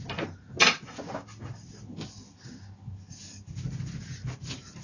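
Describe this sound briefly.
Long, thin rolling pin (oklava) rolling a sheet of baklava dough across a table. A low rolling rumble comes and goes, broken by scattered sharp knocks and clicks as the pin shifts and is set down.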